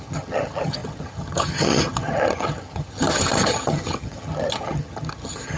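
Mountain bike ridden over a rough, freshly cut dirt trail: tyres crunching on loose ground and the bike rattling over bumps, with a burst of sharp clattering knocks about three seconds in.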